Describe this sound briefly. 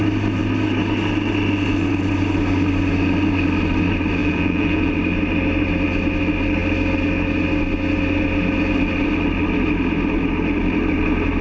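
Motorcycle engine running steadily at cruising speed with wind rushing over the microphone.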